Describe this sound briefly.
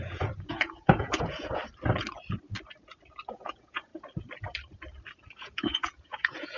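Close-miked eating: wet chewing and lip-smacking of a mouthful of chicken curry and rice, a quick run of small smacks and clicks with a few louder stretches of chewing.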